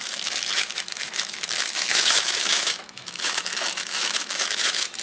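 Clear plastic packaging bag crinkling and rustling in the hands as a lens hood is unwrapped from it, loudest around the middle with a short lull a little past halfway.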